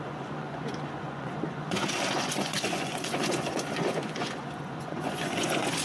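A minivan's tempered side window smashed with one sharp blow about one and a half seconds in, followed by crunching and tinkling of glass fragments. Near the end more loose glass crackles and falls as a bag is dragged out through the broken window.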